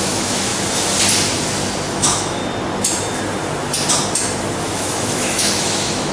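CO2 laser cutting machine cutting thin sheet metal: a steady hiss of the cutting head's assist-gas jet over a low machine hum, with brief sharp crackles every second or so.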